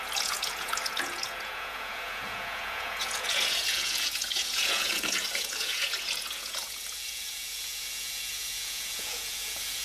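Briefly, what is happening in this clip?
Cleaning liquid poured from a plastic jug into the stainless tank of an ultrasonic cleaner.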